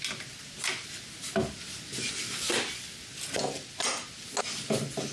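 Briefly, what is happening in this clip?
Small plywood pieces being handled, glued and pressed into place.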